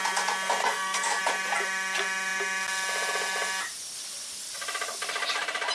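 Pine boards knock and clack together as they are set into pipe clamps, over a steady electric buzz that cuts off suddenly about three and a half seconds in. Near the end comes a sputtering, likely wood glue squeezed from a bottle.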